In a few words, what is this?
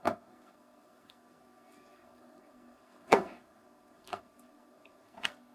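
plastic bag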